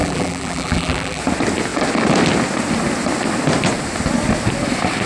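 Fireworks display: a rapid, unbroken run of sharp bangs from bursting shells over dense crackling.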